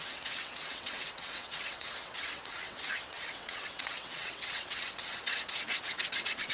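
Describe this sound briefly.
Hand drill friction fire: a wooden spindle spun back and forth between the palms, its tip grinding into a wooden fireboard with a fast, steady rasping rub. The rub is broken by a few short pauses. The spindle is heating the board and grinding out wood dust toward an ember.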